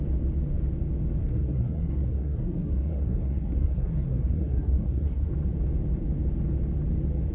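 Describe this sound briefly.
Cabin noise inside an Airbus A319 taxiing after landing: the engines at idle give a steady hum, over a low rumble from the airframe and wheels.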